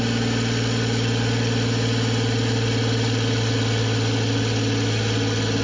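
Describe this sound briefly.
Diesel engine of an old John Deere tractor running steadily at high speed under a dyno power test, its note slowly sagging in pitch as it is loaded.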